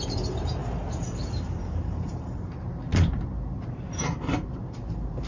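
A sliding glass door being handled and slid open, with rustling and scraping and one sharp knock a little past halfway.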